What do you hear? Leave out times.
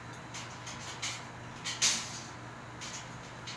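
Black metal wire-mesh dog cage panels knocking and rattling as they are fastened together by hand, in a few scattered sharp clanks.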